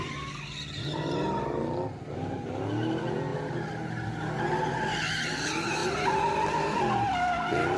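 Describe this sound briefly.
Car spinning donuts, its engine revving up and down in quick repeated surges while the rear tyres squeal without letup.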